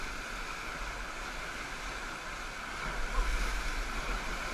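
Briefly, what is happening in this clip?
Whitewater rapids rushing and churning around an inflatable raft, a steady loud wash of water noise, with a low rumble of wind on the microphone underneath.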